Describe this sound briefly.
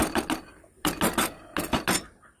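Mallet tapping a carving chisel into wood.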